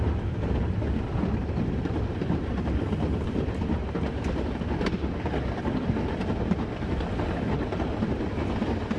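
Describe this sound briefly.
Metre-gauge electric train running along the track, heard from inside its rear cab: a steady rumble of wheels on rail with scattered sharp clicks.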